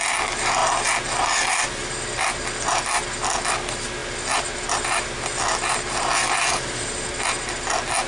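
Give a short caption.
Pointed nib in an oblique pen holder scratching across paper as letters are written.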